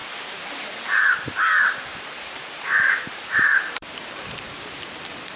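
A crow cawing four times, in two pairs of harsh calls. From about three and a half seconds in, a wood fire crackling with scattered sharp pops.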